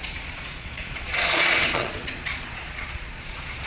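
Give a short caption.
Truck-workshop noise while an engine hangs from a chain hoist.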